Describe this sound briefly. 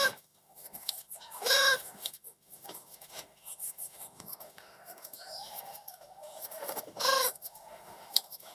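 Hand shears snipping through a sheep's fleece in faint, quick clicks. Four short, loud calls from a farm animal cut across them.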